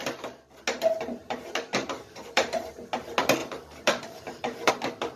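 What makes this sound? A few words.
shift lever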